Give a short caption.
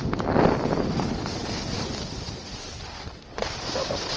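Wind rushing over a ski-mounted or helmet camera's microphone as the skier descends, mixed with the hiss of skis sliding on snow.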